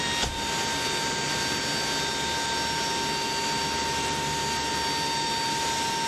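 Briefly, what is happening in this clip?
Steady drone of a US Air Force hurricane hunter aircraft's engines in flight, an even noise with several constant whining tones.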